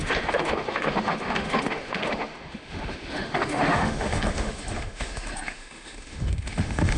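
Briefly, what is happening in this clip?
Mountain bike riding down a rocky dirt trail: tyres rolling and crunching over dirt and stones, with quick knocks and rattles from the bike over the bumps.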